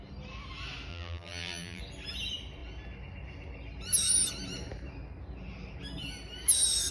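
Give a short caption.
Rainbow lorikeets, a young one among them, chirping.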